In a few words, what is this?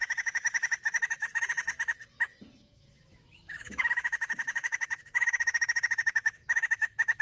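laughingthrush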